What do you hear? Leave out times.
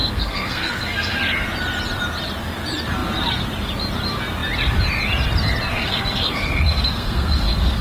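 Rural outdoor ambience.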